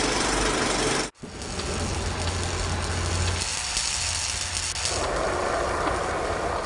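A steady mechanical running sound cuts off abruptly about a second in. It is followed by a continuous sizzling, crackling hiss of sparks from metal being cut or burned.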